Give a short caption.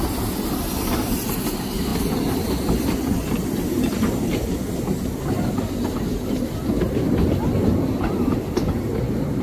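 Open passenger carriages of a miniature railway train rolling past close by: a steady rumble of wheels on the track with light clicking over the rail joints.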